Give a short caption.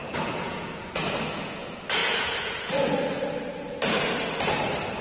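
Badminton rackets striking a shuttlecock in a fast back-and-forth rally.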